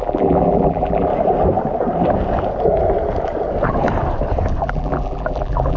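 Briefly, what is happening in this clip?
Muffled water sloshing and bubbling around the camera, a dense low rumble with scattered faint crackles.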